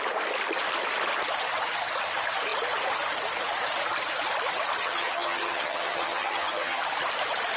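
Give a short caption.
Stream water running steadily, a dense even rushing.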